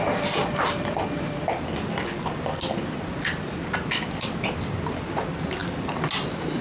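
Close-up eating sounds of a giant samosa: a bite into the fried pastry at the very start, then irregular chewing with wet mouth clicks and a few sharper crunches.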